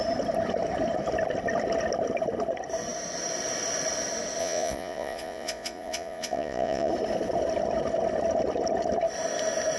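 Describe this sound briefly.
Scuba divers breathing through regulators underwater, heard close to the camera.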